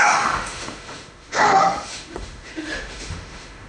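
A man crying out in pain while he is beaten: two loud yelps, the first right at the start and the second about a second and a half later, then quieter whimpers and scuffling.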